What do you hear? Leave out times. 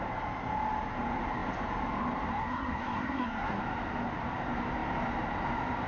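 Tsukuba Express electric train pulling away and accelerating, heard from inside the cab.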